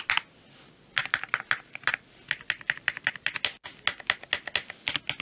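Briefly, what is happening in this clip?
Mechanical keyboard with Akko V3 Cream Yellow switches lubed with Krytox 205g0 being typed on in quick runs of keystrokes.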